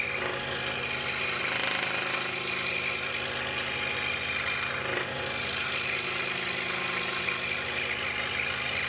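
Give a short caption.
DeWalt scroll saw running, its reciprocating blade cutting through a wooden puzzle blank: a steady motor and blade hum with the noise of the cut rising and easing as the piece is turned.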